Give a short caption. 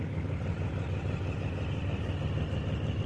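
Diesel locomotive approaching slowly over a steel railway bridge, its low engine rumble growing louder.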